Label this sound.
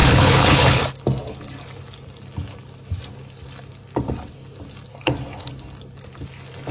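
frying pan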